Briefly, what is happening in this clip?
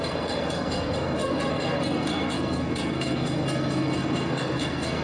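Diesel freight locomotives running. First, BNSF units pass at close range.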